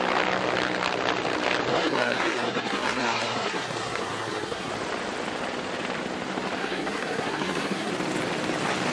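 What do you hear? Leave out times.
A mass formation of military helicopters of several types flying past overhead: steady rotor and turbine noise.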